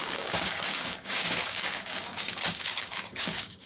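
White plastic courier mailer bag crinkling as hands crumple and pull at its taped seal, with irregular crackles that die down just before the end.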